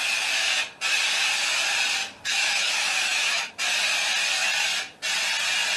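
Aerosol can of spray-on wall texture spraying in five hissing bursts, each about a second and a quarter long, with brief breaks between them as the nozzle is pressed again.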